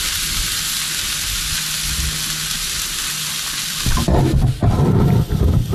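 Sauced chicken pieces sizzling over charcoal on a grill: a steady hiss. About four seconds in, loud irregular thumps and rumbles close to the microphone take over.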